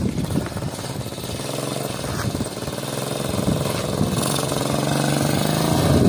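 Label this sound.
motorcycle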